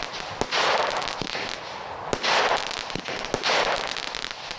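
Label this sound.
firework cake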